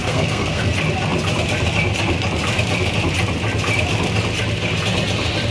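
Wet-wipe folding and packing machine running: a steady low machine hum with faint repeating ticks from its mechanism.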